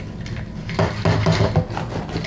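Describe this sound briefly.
Dry cereal (CinnaGraham Toast Crunch squares) pouring from the box's plastic liner bag into a bowl. The bag crinkles and the pieces rustle and rattle.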